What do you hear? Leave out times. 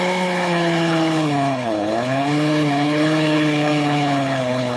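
Husqvarna 281 XP two-stroke chainsaw making three long cuts through logs at full throttle, its pitch sagging and recovering as the chain loads up in the wood. Between cuts it drops back toward idle with a few quick throttle blips.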